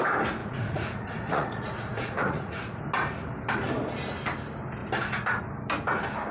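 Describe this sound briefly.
Irregular metallic clicks and knocks, about a dozen.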